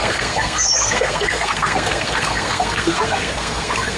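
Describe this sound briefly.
Shallow rocky stream trickling, with small splashes and drips as squid are rinsed and cleaned by hand in the water.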